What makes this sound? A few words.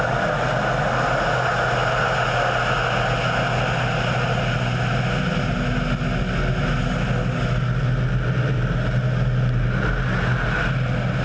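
model aircraft engine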